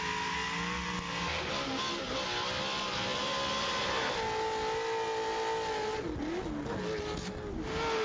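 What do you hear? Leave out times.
Engine sounds from successive onboard clips.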